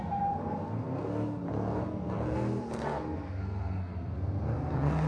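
Car engine revving hard, its pitch rising and falling over and over as the car spins donuts in tyre smoke.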